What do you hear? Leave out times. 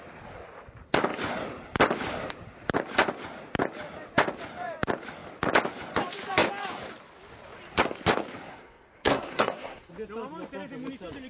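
Rapid gunfire from several assault rifles.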